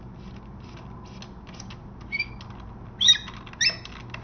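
Ratchet wrench clicking in light, fairly regular ticks while snugging the motorcycle's sprocket cover bolts. From about two seconds in there are four or five short, high squeaks or chirps, the loudest sounds here.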